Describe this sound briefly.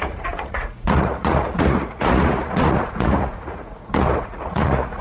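Gunfight.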